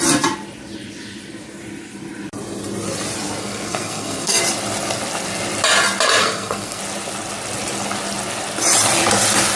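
A steel lid clinks as it is lifted off a kadai. Then tamarind pulp bubbles and sizzles steadily in oil as it boils down until the oil floats. A metal ladle clanks against the steel pan a few times, and there is stirring near the end.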